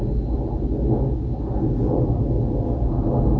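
Steady low room noise, a dull hum and rumble with no distinct event standing out.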